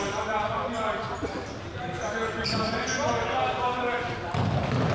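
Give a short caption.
Indoor futsal play in a large sports hall: several voices calling out across the hall, with thuds of the ball being kicked and bouncing on the wooden floor.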